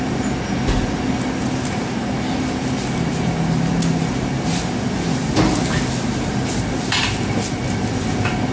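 A pizza slice handled in paper wrapping and a paper napkin: a few light knocks and paper crinkles, the two sharpest in the second half, over a steady low machine hum.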